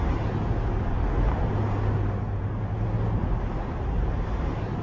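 Steady road traffic noise with a low, even hum.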